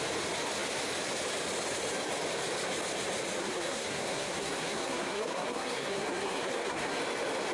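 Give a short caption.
Freight train of covered hoppers and boxcars rolling past, a steady, unbroken noise of steel wheels on rail with a faint high squeal from the wheels.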